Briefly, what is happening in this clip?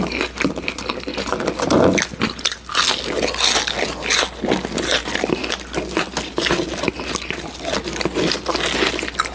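Close-miked mukbang eating.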